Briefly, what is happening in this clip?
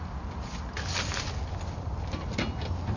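Scattered clicks, knocks and light clatters of items being handled and set down in a metal ute canopy's storage compartment.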